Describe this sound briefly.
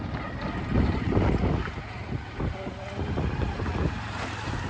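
Wind buffeting the microphone on a moving two-wheeler, with gusty low rumble from the wind and road noise.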